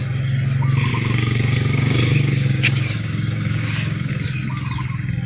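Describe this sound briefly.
A steady low mechanical hum, like a motor running.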